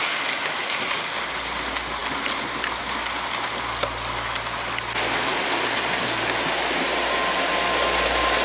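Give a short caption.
Model railway trains running past on the track.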